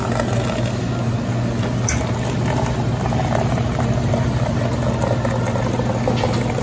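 Schaerer commercial coffee machine dispensing coffee in a thin stream into a paper cup, liquid pouring and splashing over a steady low hum. A single click about one and a half seconds in.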